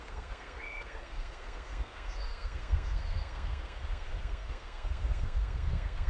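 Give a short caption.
River water flowing steadily and washing over the edge of a flat rock shelf.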